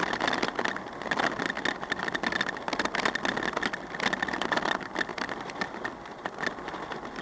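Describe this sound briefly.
Car driving along a highway, heard from inside the cabin: a steady hum of engine and tyres on the road, with frequent small knocks and rattles.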